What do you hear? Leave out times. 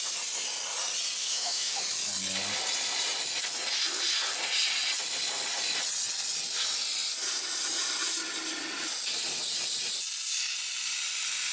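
Handheld steam cleaner spraying steam under a car's chassis.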